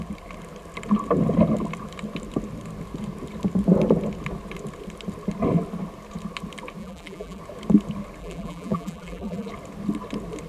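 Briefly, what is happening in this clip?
Underwater sound picked up by a speargun-mounted camera in its waterproof housing during a spearfishing dive: a steady crackle of small clicks with irregular muffled knocks and bumps.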